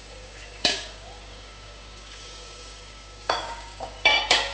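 Water poured from a steel bowl into a hot kadai of oil-fried tomatoes and spices, giving a steady soft sizzle. A sharp metal clink comes about a second in, and several louder metal knocks and clinks of steel on the pan come near the end.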